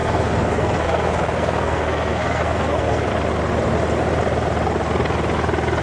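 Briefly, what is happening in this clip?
Helicopter running steadily, a constant rotor and engine drone with no change in level.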